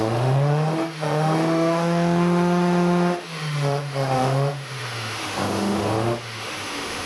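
Ford 1.8 Zetec four-cylinder engine running on a set of motorcycle carburettors, revved by hand at the throttle linkage: it climbs and holds high revs for about two seconds, drops, takes a few quick blips, revs once more, then settles back to idle near the end. The engine is still cold, and it picks up cleanly, sounding pretty sweet.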